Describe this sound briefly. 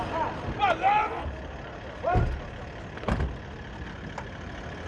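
SUV engines running close by, a steady low rumble under scattered voices.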